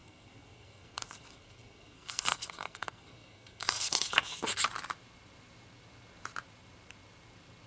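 Glossy paper pages of a hardbound digibook being turned by hand: crisp paper rustles, one short and then a louder one lasting about a second midway, with a few light clicks before and after.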